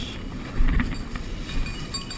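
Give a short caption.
Footsteps and rustling through tall dry grass and brush, with scattered light clinks and knocks.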